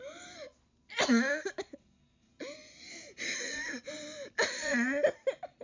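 A person laughing hard in a run of high-pitched, wheezing fits, about six bursts with short gasps between, mixed with coughing.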